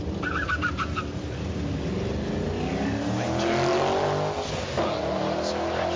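Two V8 Holden Commodore drag cars accelerating hard from the start line on a quarter-mile run, their engine note climbing steadily. About four and a half seconds in it dips briefly at a gear change, then climbs again.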